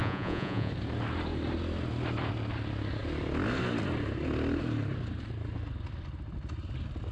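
Supermoto motorcycle engine running hard, revs rising and falling repeatedly, then easing off to a quieter, lower run for the last couple of seconds.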